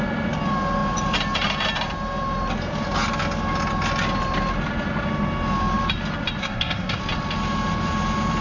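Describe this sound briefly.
Ford tractor's diesel engine running steadily under load as it pulls a reversible plough through the soil.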